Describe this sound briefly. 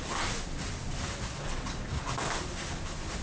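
Plastic packing wrap rustling and crinkling in several short bursts as a wrapped piece is cut and pulled open by hand.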